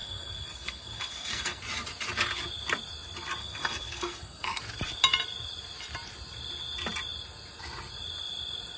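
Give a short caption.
Insects trilling high-pitched in the background in short repeated pulses, with scattered clinks and knocks as the wire-hooked roasted rats are handled and lifted out of the clay pot oven.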